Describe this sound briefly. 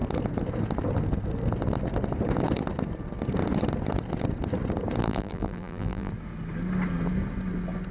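Vehicle engine running, heard from inside the cabin, with a dense run of knocks and clatters as the vehicle is driven hard over rough, wet gravel ground.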